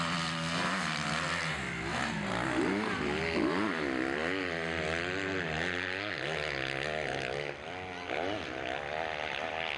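Motocross dirt bike engines revving hard, their pitch swinging up and down with the throttle, more than one engine at a time.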